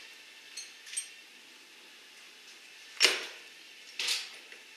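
Light metallic clinks from a lifting sling's shackle and hardware being handled, with one sharp clank about three seconds in and a brief rustle after it.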